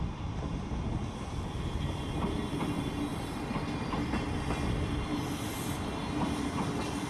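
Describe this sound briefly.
Steam-locomotive-hauled train of two 14-series passenger coaches passing slowly through yard track: steel wheels clacking over rail joints and points.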